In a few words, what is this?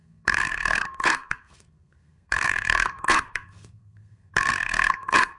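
sound loop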